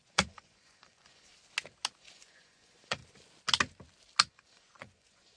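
Irregular sharp plastic clicks and knocks, about eight to ten of them, loudest a little after one second and around three and a half seconds in, as the steering column module and airbag clock spring of a BMW E60 are handled and pressed into place by hand.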